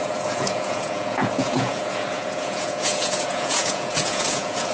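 Dough being handled in a glass bowl: two light knocks against the bowl about a second in, then soft scattered crackles, over a faint steady hum.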